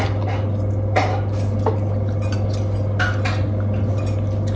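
Cutlery and dishes clinking at a table during a meal: a handful of scattered light clicks of a spoon against bowls and plates, over a steady low hum.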